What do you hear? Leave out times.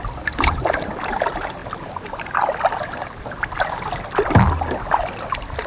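Kayak paddle strokes splashing and water sloshing close against the kayak, in uneven strokes.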